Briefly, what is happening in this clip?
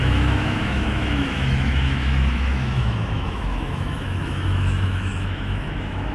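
Road traffic: cars passing one after another under a constant low rumble, each one swelling and fading away.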